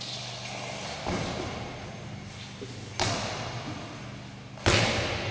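Three heavy thuds about two seconds apart, the last one the loudest, each echoing through a large sports hall: a goalball striking the court and players dropping to the floor to block it.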